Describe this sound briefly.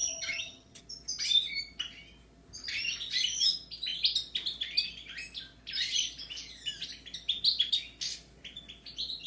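Caged goldfinches and Raza Española canaries singing together in fast, twittering phrases broken by short pauses.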